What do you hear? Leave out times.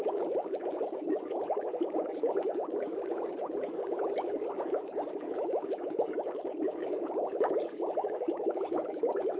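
Steady, dense bubbling of water: a thick run of small pops and crackles with no pause.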